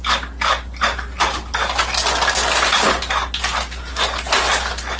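Twist pepper mill grinding peppercorns into a bowl: a quick, irregular run of dry crunching clicks with each turn.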